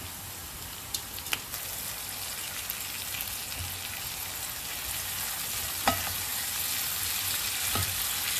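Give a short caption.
Sliced onions frying in a nonstick pan, stirred with a wooden spatula: a steady sizzle broken by occasional sharp knocks and scrapes of the spatula against the pan.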